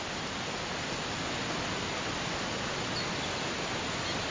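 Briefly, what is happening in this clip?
Waterfall and rainforest ambience.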